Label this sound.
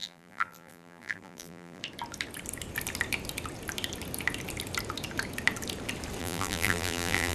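water drip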